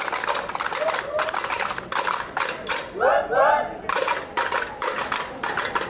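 Crowd of marchers cheering and calling out over a run of sharp percussion hits, several a second, with a couple of high whooping calls about three seconds in.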